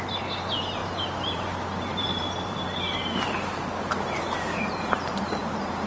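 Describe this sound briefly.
Small birds chirping and calling in the background over a steady outdoor hiss, with a few faint clicks.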